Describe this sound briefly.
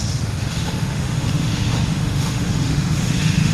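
Outdoor forest ambience.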